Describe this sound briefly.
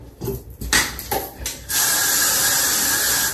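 Aerosol spray can sprayed onto hair in two long, steady hisses, with a short break between them.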